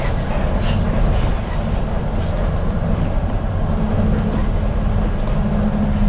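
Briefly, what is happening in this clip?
Cabin noise of a Mercedes-Benz OF 917 medium bus under way at about 40–50 km/h: steady diesel engine rumble and road noise.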